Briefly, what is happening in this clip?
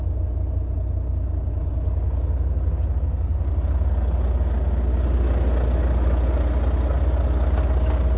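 A Volvo FM420's 13-litre six-cylinder diesel engine idling with a steady, low rumble.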